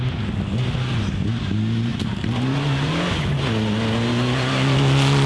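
A rally car approaching at speed on a forest stage. Its engine note climbs about two seconds in, then holds high and steady, getting louder, and cuts off sharply just before the end.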